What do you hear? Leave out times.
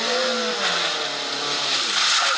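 Suzuki Swift rally car's engine revving hard through a corner.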